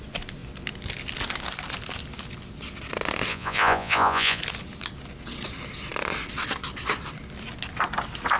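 Pages of a hardcover picture book being opened and turned by hand: soft paper rustles and small clicks, loudest about three and a half seconds in.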